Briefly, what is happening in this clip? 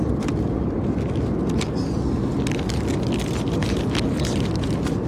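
Steady airliner cabin noise in flight: an even, low rush of engine and airflow noise, with a few faint clicks over it.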